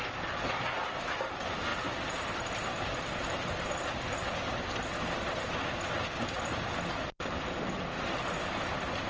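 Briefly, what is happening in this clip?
GIPO R131C mobile crusher running under load: a loud, steady clatter of rock being crushed and rattling off its conveyors.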